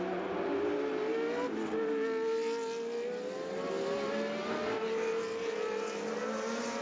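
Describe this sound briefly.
A Trabant's two-stroke engine running as the car pulls away.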